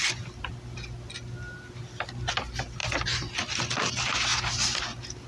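Paper pages of a hand-made picture book being turned and handled: a brief rustle just after the start, then a quick run of paper crinkles and taps from about one and a half to four and a half seconds in.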